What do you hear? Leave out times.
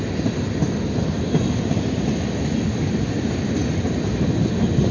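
Freight cars of a mixed freight train rolling past: a steady rumble of steel wheels on the rails.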